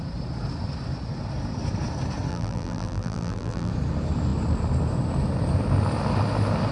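Air Tractor AT-802 spray plane's turboprop engine running on the ground: a steady propeller drone under a high turbine whine that climbs in pitch throughout as the engine speeds up. It grows a little louder toward the end.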